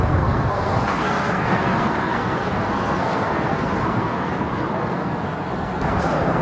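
Steady outdoor background noise, a low rumble and hiss with no distinct events. It changes abruptly about five and a half seconds in, at a cut to another shot.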